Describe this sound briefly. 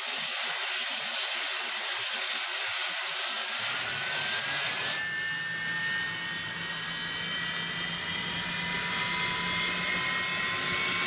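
Jet engine running.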